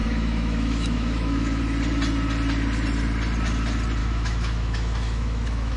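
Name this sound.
tuckpointing tool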